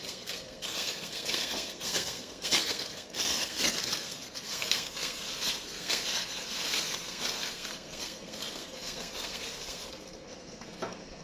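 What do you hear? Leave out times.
Bubble wrap and a thin plastic bag crinkling and rustling as they are handled and pulled open, with many sharp irregular crackles.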